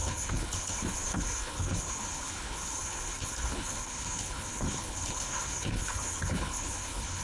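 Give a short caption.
Computer mouse clicks and keyboard key taps, about a dozen at irregular intervals, over a steady electrical hum and a faint high tone that pulses on and off.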